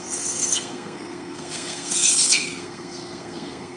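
Baby macaque squealing: several short, high-pitched squeals that fall in pitch, the loudest about two seconds in, over a steady low hum.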